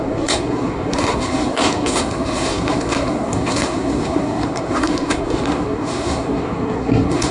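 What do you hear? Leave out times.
A cardboard shipping box being slit open with a folding pocketknife and handled: scattered scrapes, rustles and sharp clicks.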